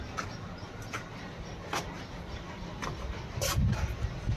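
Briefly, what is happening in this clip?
Footsteps on a gritty, sandy floor with scattered small clicks and knocks.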